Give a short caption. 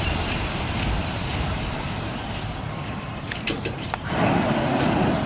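A Staten Island Railway R44 subway train pulls into the station and slows to a stop, its rumble and hiss easing off.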